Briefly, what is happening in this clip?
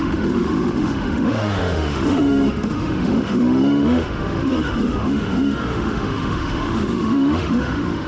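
Dirt bike engine being ridden on a woods trail, revving up and down over and over, its pitch rising and falling with the throttle and gear changes.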